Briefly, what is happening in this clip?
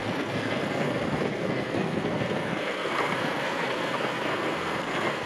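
Refrigerant recovery machine running steadily while pulling refrigerant vapor from the low-pressure side of an air conditioning system.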